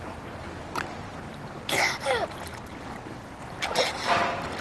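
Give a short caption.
Pool water splashing from a swimmer's arm strokes.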